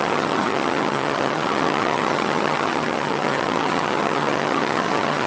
金崙溪, Liqiu, Jinfeng Township - In the river bed
stream sound, In the river bed
Zoom H2n MS+XY
Taitung County, Jinfeng Township, 金崙林道, 1 April 2018